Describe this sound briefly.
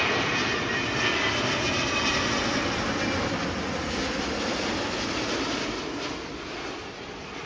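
Jet airliner on final approach passing low overhead.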